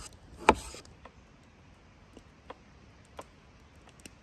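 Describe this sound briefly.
Chef's knife slicing tomatoes on a bamboo cutting board.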